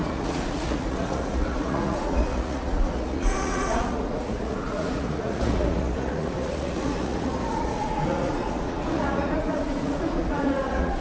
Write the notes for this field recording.
City Hall. Leon, Guanajuato. Mexico. I made this recording on july 25th, 2022, at 1:56 p.m. I used a Tascam DR-05X with its built-in microphones and a Tascam WS-11 windshield. Original Recording: Type: Stereo, Esta grabación la hice el 25 de julio 2022 a las 13:56 horas.